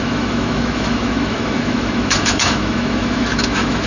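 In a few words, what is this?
measuring spoon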